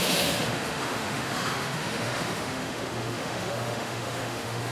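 Steady rushing hiss of room noise with no clear machine rhythm; a brighter, higher hiss stops abruptly under a second in.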